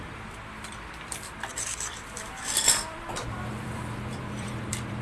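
Small metal parts and tools of a disassembled blender motor clinking and rattling as they are handled, with a short clatter about three seconds in.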